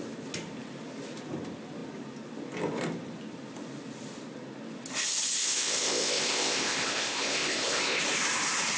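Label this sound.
shower sprayer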